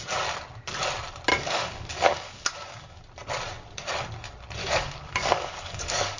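In-shell piñon nuts rattling and scraping in a skillet as a wooden spatula stirs them, in repeated sweeps with sharp clicks.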